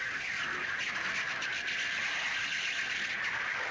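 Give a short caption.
On-board sound of a go-kart driving a lap of an indoor track.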